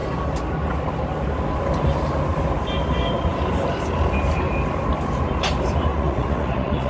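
Steady city traffic noise from a busy road below: a continuous low rumble of engines and tyres, with a brief sharp click about five seconds in.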